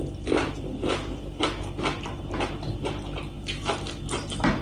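Close-up chewing of a mouthful of food: quiet, irregular mouth clicks and crunches, about three a second.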